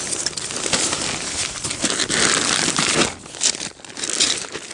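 Tent fabric and its nylon stuff sack rustling and crinkling as they are handled and unpacked, with two sharper, louder rustles near the end.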